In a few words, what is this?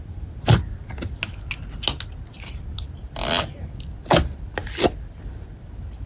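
slime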